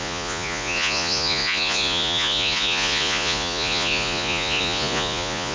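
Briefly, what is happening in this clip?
Forest ambience with birds chirping now and then and scattered sharp clicks and taps at irregular intervals.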